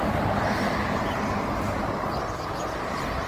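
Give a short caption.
Street traffic.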